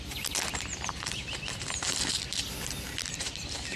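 Small metal fishing hooks clicking and rattling as they are picked through in a tackle box, in irregular bursts of light clicks.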